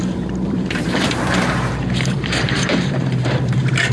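Steady drone of a propeller plane's engines heard inside the cabin. A brief hiss about a second in, and a few sharp knocks of things being handled, the loudest near the end.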